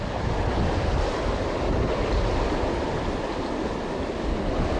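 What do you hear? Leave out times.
Fast river water rushing over rocks, with wind buffeting the microphone in a steady, gusty rumble.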